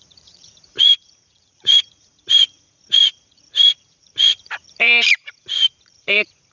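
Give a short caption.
Grey francolins calling.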